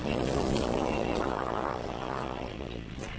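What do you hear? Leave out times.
Steady rushing of wind and water aboard a small sailboat running under a spinnaker in light wind.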